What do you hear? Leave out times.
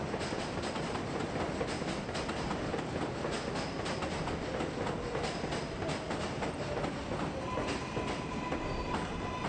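7 subway train running on the steel elevated structure, a continuous loud rumble and clatter of wheels over the rails.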